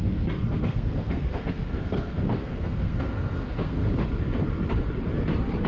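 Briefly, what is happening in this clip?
Passenger train running along the track: a steady heavy rumble with the wheels clattering over rail joints.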